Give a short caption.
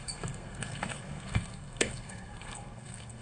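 Spoon scooping creamy macaroni fruit salad out of a bowl into a serving dish: faint wet squelching with a few light clicks of the spoon against the dishes.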